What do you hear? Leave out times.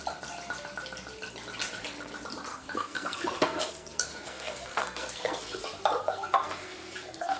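Red wine glugging out of an upturned glass bottle and splashing into a stainless steel tray of meat and vegetables.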